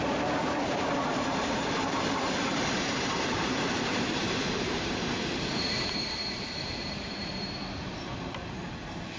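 ER2-series electric multiple unit running on the rails with a steady rumble of wheels and running gear. A thin, high wheel squeal sounds from about five and a half seconds in for about two seconds.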